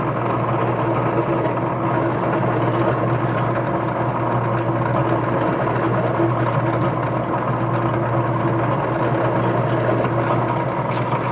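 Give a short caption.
Bench drill press running steadily, spinning an extended drill bit ground like a countersink as it deburrs and chamfers the holes in a bronze bicycle hub; a constant motor hum with a steady tone.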